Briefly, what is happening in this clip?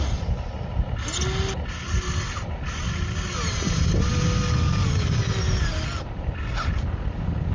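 Small electric motors and gearboxes of a radio-controlled toy excavator whining in short spells, each one rising and falling in pitch as the boom, arm and bucket move, over steady background hiss.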